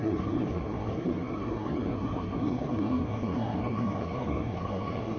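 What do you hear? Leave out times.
Seoul Subway Line 2 train running into a station, heard from inside the car: steady wheel-on-rail rumble with a motor whine that slowly drops in pitch as the train slows.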